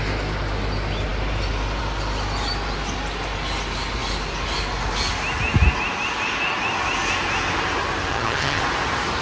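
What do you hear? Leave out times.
Steady rain falling.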